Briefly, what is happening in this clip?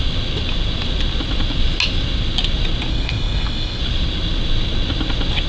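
Small scattered clicks of a metal loom hook catching on the pegs of a knitting loom while purl stitches are worked.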